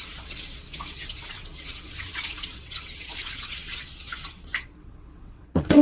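Water dripping and trickling in a kitchen sink in irregular small drips, with a couple of louder knocks near the end.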